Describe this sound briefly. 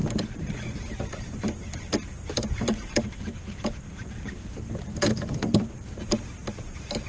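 Scattered knocks, clicks and rustles from an angler moving about in a Hobie Outback fishing kayak while reeling in and landing a bass.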